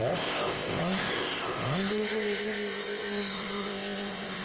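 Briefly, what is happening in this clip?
Petrol chainsaw ripping lengthwise through a log in a chainsaw mill.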